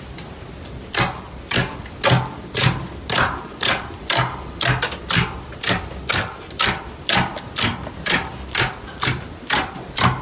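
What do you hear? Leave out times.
White fluffy slime poked and squeezed by fingers.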